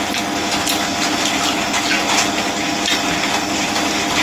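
A man eating rice and chicken curry with his hand: quiet wet chewing and mixing sounds with several sharp clicks, over a steady faint hum.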